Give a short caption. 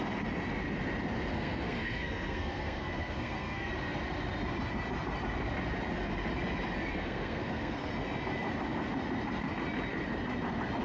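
Long freight train rolling past at close range: a steady rumble and clickety-clack of car wheels over the rail joints, with a faint steady high whine from the wheels.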